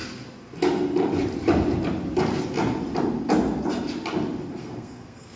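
A quick series of knocks and thuds, about three a second, like footsteps stamping on a wooden stage floor, fading toward the end.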